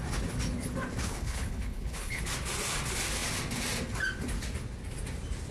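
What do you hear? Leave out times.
Intermodal freight wagons rolling slowly past on the rails: a steady low rumble with irregular clicks and clacks of the wheels, and a few short squeaks.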